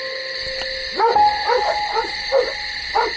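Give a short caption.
Night-time outdoor ambience.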